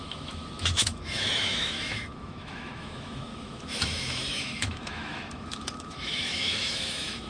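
Breathing through an emergency air breathing (EAB) mask: three hissing breaths of about a second each, roughly every two and a half seconds, with a few sharp clicks and a faint steady tone behind.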